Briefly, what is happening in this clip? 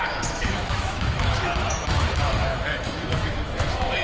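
Several basketballs bouncing on a hardwood gym floor in an overlapping, uneven patter, under steady chatter from players and crowd in an echoing gym. Short high squeaks come now and then.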